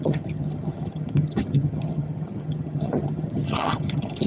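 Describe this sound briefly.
Close-up eating sounds: chewing and biting food with crisp crunches and many short clicks and crackles.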